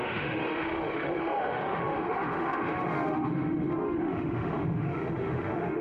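Loud, steady jet roar from a low-flying formation of military fighter jets passing overhead.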